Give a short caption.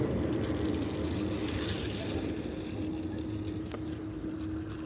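Small battery motor of a Daiso Petit Train toy train whirring as the train runs on plastic Plarail-type track, with light clicks from the wheels on the track.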